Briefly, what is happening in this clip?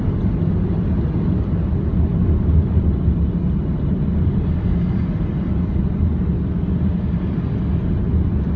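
Steady low rumble of a vehicle driving across the ash plain, its engine and road noise running evenly throughout.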